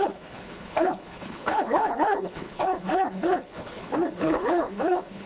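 Police K9 dog barking over and over in short, quick bursts.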